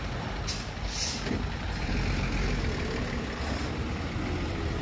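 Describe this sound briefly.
Diesel engines of loaded Hyundai dump trucks running as they drive by.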